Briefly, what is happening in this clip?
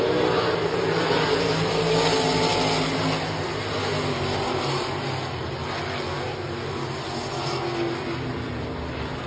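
IMCA RaceSaver sprint cars' 305 cubic-inch V8 engines racing around a dirt oval at full throttle.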